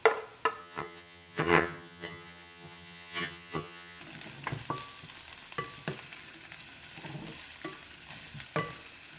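Sliced red bell pepper and onion frying in a pan, stirred with a wooden spatula: irregular knocks and scrapes of the spatula against the pan over a faint, steady sizzle.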